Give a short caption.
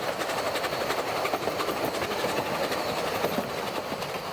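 Steam-hauled narrow-gauge (1 ft 11¾ in) passenger train running, heard from a carriage: wheels clattering over the rail joints with a steady rumble.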